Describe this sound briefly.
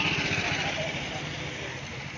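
A vehicle engine running steadily close by, with a person's voice speaking over it.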